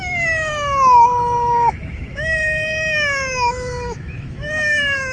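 Domestic cat meowing: three long meows, each falling in pitch, the first the loudest.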